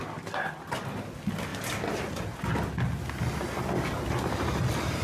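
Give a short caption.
Footsteps and rustling handling noise in a small room, with scattered knocks and clicks.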